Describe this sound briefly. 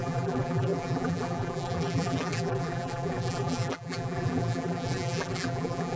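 Steady mechanical hum of a running motor, with a few short knife scrapes and clicks as melon rind is sliced off.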